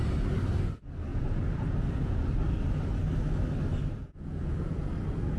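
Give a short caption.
City street traffic, with cars and motor scooters driving by and their engines humming steadily.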